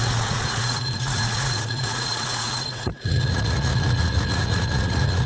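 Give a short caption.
Metal lathe running and cutting a disc held in its chuck: a steady motor hum with cutting hiss and a thin high squeal from the tool.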